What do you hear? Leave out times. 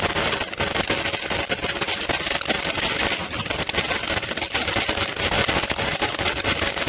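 Electric arc welding on steel.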